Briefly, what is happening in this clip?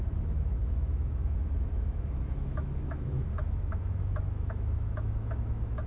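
Scania truck's diesel engine running in the cab while driving, a steady low rumble.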